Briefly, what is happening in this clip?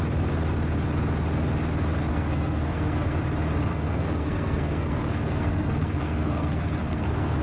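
Engine and propeller of a Just Aircraft Highlander light plane running at a steady, even drone, heard inside the open-framed cockpit in flight.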